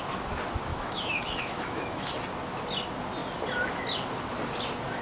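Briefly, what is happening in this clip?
Small birds chirping on and off: many short, quick chirps, several falling in pitch, over a faint steady outdoor hiss, with a few faint clicks.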